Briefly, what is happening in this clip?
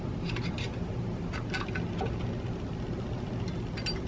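A few faint, scattered clicks and taps of small parts being handled as a rotary cutter is taken apart: the blade, washer and nut lifted off the plastic body and set down, over a low steady hum.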